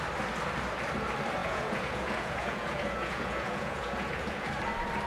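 Rugby league stadium crowd ambience just after a try is scored: a low, steady murmur of the crowd with light applause.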